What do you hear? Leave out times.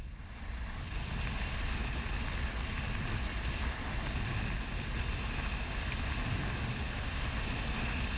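Wind roaring over the microphone of a motorbike riding at road speed, with its engine droning underneath.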